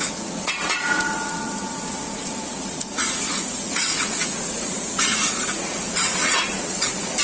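Steel spatula stirring okra in a metal kadhai over a steady sizzle, scraping and knocking against the pan. A knock about half a second in leaves the pan ringing for a couple of seconds.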